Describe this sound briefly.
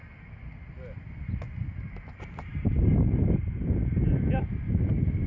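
Wind buffeting the microphone: a low rumble that rises and falls in three gusts.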